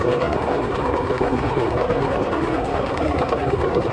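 Electric domestic sewing machine stitching steadily, a fast, even run of needle strokes as a cuff is sewn on.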